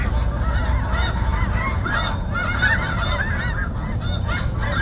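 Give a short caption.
A large flock of snow geese calling, a steady chorus of many overlapping short, high honks.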